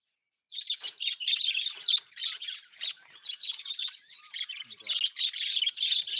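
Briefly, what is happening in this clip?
A flock of budgerigars chattering and chirping continuously.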